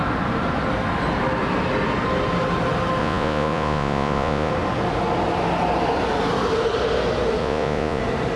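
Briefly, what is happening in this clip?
Taiwan Railway EMU500 electric multiple unit pulling out past the platform, running noise with a traction whine that glides upward in pitch as it gathers speed.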